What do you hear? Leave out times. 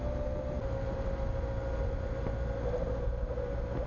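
Wind rush on the microphone and the steady drone of a BMW R1200 GS Adventure's boxer-twin engine cruising at highway speed.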